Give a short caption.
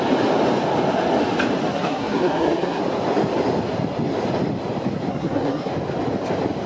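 Container freight train hauled by an EF64 electric locomotive passing by.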